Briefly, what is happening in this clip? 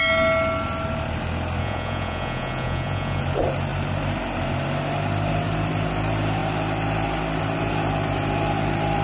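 Tractor diesel engines working hard as a John Deere 5047 tows a Tafe 7250 DI bogged in paddy-field mud.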